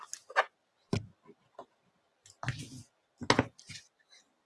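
A handful of short sharp taps and knocks of craft tools being set down and handled on a craft mat, with the rustle of cardstock being folded and pressed by hand.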